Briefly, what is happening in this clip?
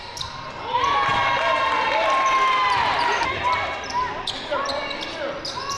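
A basketball bouncing on a hardwood gym floor, with voices from players and spectators ringing in the large gym.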